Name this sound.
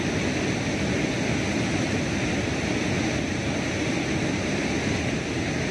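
river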